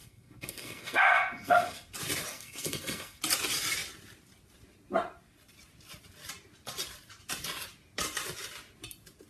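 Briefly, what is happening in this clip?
Cereal being stirred through sticky melted marshmallow in a stainless-steel bowl.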